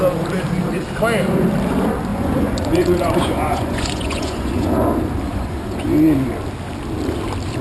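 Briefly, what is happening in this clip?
Shallow creek water sloshing and trickling as someone wades and moves a dip net through it, with faint, indistinct voices now and then.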